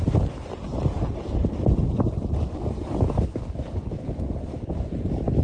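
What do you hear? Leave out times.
Wind buffeting a phone microphone at speed, with the rushing hiss of riding down through soft snow; uneven gusts throughout.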